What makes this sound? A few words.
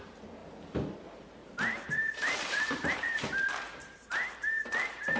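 whistling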